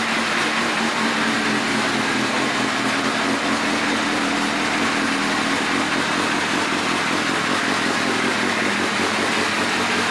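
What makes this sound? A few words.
motorcycle engine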